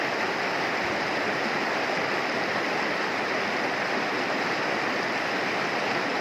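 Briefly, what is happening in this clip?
Shallow, fast mountain river running over rocks and stones: a steady, unbroken wash of water noise.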